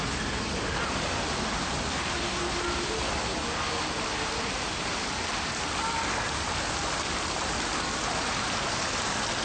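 Steady, even outdoor background hiss with no distinct events, only a few faint, brief tones.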